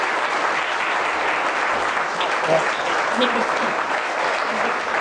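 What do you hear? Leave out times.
An audience applauding steadily, with a few voices mixed in.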